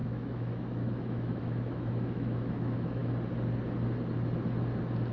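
Steady low hum with an even hiss over it, unchanging throughout: the background noise of the recording.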